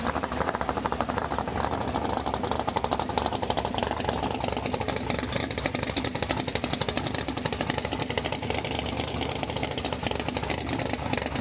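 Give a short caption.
Drag-race Ford Mustang's engine running steadily at idle.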